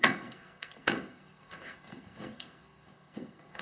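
A paint shield pushed and scraped along the carpet edge under a baseboard: a sharp scrape or knock about a quarter second in, another about a second in, then a few fainter scrapes and ticks.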